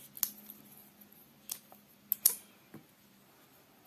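A few light clicks and taps from hands handling tatting thread and picking up a small steel crochet hook. The sharpest is a close pair about two and a half seconds in, over a faint steady hum.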